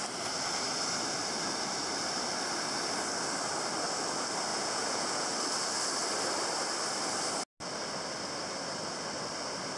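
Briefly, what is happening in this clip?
Ocean surf: waves breaking and foam washing through the shallows in a steady rushing hiss.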